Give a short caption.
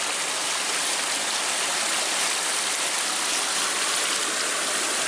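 Steady rush of water pouring from a pipe and splashing into a pool.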